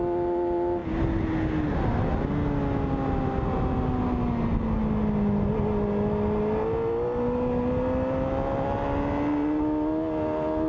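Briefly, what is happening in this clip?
Onboard sound of a racing motorcycle engine at speed on track.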